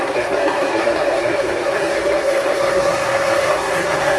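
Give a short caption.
Steam locomotive whistle from Nickel Plate Road 765, a 2-8-4 Berkshire, sounding several tones at once over a low rumble.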